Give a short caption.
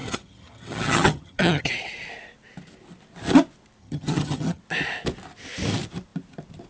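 A stick of RAM scraping and dragging along the packing-taped seam of a cardboard box in short, irregular strokes, trying to slit the tape. The tape is tough to cut.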